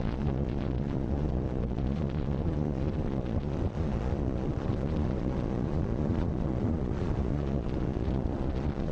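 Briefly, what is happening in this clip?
Kawasaki Ninja ZX-10R inline-four running at highway speed under heavy wind rush over the microphone.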